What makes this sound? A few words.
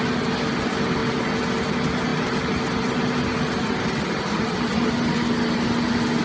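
hydraulic baler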